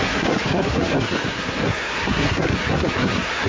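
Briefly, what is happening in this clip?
Storm wind rushing through conifer treetops, with gusts buffeting the microphone irregularly.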